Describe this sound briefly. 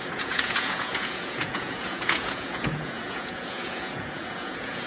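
ArtisJet UV flatbed inkjet printer running, its print-head carriage sweeping back and forth across the bed with a steady mechanical hiss.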